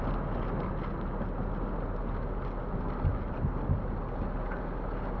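Water carrying juvenile ayu gushing steadily through a large clear plastic release hose from a transport tank into the river below, a continuous rushing noise.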